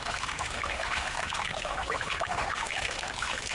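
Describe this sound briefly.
A small mountain stream splashing down a short cascade over rocks into a pool: steady trickling and splashing water, dense with small splashes, with no change in level.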